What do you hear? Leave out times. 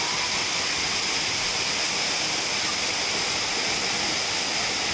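Waterfall pouring down a rock cliff into a pool.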